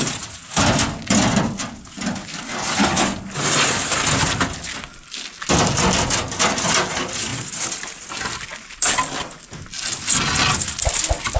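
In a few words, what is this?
knocks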